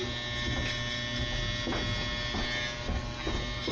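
Andis Master corded hair clipper's magnetic motor running with a steady hum as it cuts along the side of the head, with a few short ticks.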